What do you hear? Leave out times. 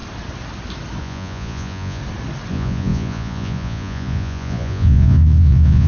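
Steady rain falling.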